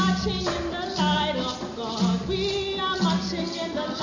Christuskirche, Hamm, Germany - Blessing the Afrika Festival...
… we are at the community hall of a Lutheran church, the “Christuskirche”, in Hamm West… a large very colourful audience is gathered here… many in African attire… inside the hall, the opening of the Afrika Festival is reaching its peak… Yemi Ojo on the drum performs a traditional Yoruba blessing for this day… two women pick up and join in with “native” and Christian African songs, Yvonne Chipo Makopa and Godsglory Jibrill-ellems… it’s the Yes Afrika Festival 2014…